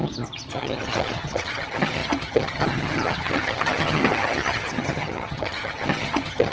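Continuous irregular splashing and sloshing of water in a swimming pool as a child swims.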